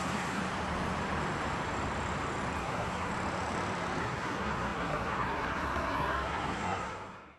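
Steady hum of distant city traffic, with no distinct events, fading out near the end.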